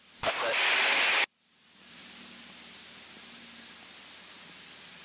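A sharp click and about a second of loud hiss from the aircraft radio, cut off abruptly. It is followed by the steady low drone of the Cessna 152's engine in the cockpit audio, with a faint high whistle over it.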